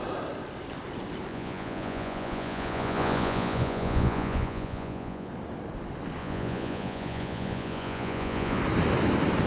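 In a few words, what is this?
ocean waves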